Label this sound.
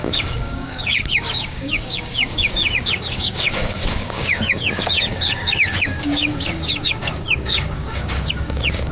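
chicken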